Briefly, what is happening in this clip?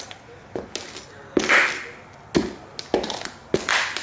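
Sneaker soles stomping on and grinding tiny toy model cars to pieces on a hard wooden floor. A rapid, irregular string of sharp cracks, taps and crunches, with metal and plastic fragments scraping underfoot.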